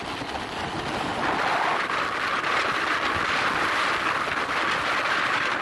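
Wind rushing over the microphone of a camera on a moving motorbike, with engine and road noise beneath. The noise steps up abruptly, louder and brighter, about one and a half seconds in.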